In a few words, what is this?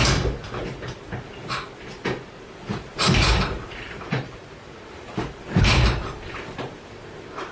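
motorcycle kick-start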